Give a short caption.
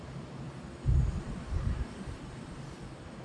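Boeing 747-8's four GEnx jet engines heard from a distance as a steady low rumble.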